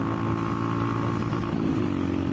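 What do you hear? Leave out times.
Royal Enfield Hunter 350's single-cylinder engine through an aftermarket megaphone exhaust, with a bassy note, pulling hard under acceleration.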